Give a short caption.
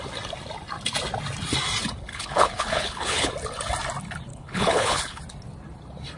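Shallow muddy water splashing and trickling in irregular bursts, stirred by someone wading and scooping it up in his hands.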